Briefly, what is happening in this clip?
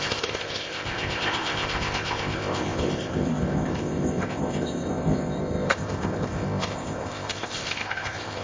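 Outdoor city noise.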